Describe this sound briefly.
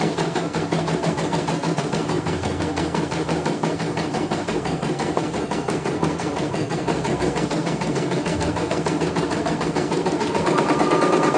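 CNY E900 portable computerized embroidery machine stitching steadily, its needle clattering in a fast, even rhythm.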